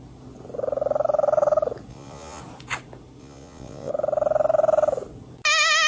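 Domestic cat purring close up, the purr swelling for about a second at a time roughly every three seconds as it breathes. About five and a half seconds in, a different cat starts a loud, long wavering yowl with a steady vibrato, likened to singing opera.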